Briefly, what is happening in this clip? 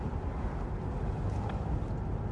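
Steady low road and engine rumble inside a moving car's cabin.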